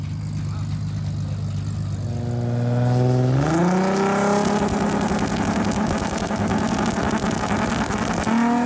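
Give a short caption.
Turbocharged Toyota Supra engine revving and accelerating hard in a string of short clips that cut abruptly from one to the next, its pitch climbing and falling with the throttle and gear changes.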